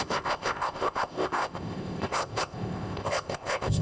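Hand file stroking back and forth across a powder-coated aluminum column-wrap base piece, taking the paint off so the epoxy can bond. Quick strokes, about six a second, ease off just before halfway and come back in two short runs near the end.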